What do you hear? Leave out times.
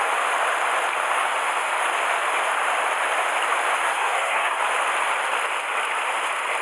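Mountain stream flowing over and between boulders: a steady, even rush of water.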